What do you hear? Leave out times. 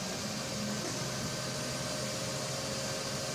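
Magirus fire engine's motor running.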